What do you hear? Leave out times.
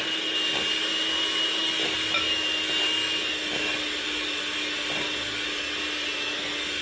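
Handheld electric mixer running steadily with its beaters in a glass bowl, mixing a thick, dense cookie dough as flour is added.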